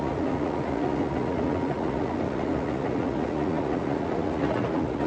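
Metal lathe running steadily, a constant mechanical hum with one held low tone, as the spinning workpiece has its thread cut by a tap clamped as the cutting tool.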